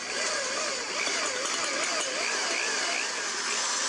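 Electric drill running with a twist bit boring a bigger pilot hole through a painted metal wheel rim. The motor's whine wavers up and down in pitch as the bit cuts.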